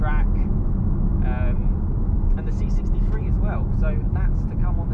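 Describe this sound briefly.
Cabin noise of a Mk7 Volkswagen Golf R with its 2.0-litre turbocharged four-cylinder, driving at a steady pace: a constant low engine and road rumble with no sharp revving.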